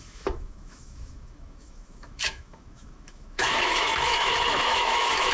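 A couple of sharp knocks as the spatula scrapes the beater and the mixer head comes down. Then, about three and a half seconds in, a KitchenAid tilt-head stand mixer switches on and runs steadily, its motor humming as it beats softened butter with brown and white sugar.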